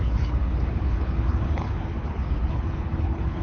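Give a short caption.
Nissan GT-R's twin-turbo V6 idling steadily with a low exhaust rumble, through catless downpipes, a resonated HKS midpipe and an HKS Legamax cat-back exhaust.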